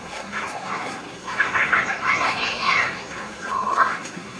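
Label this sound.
children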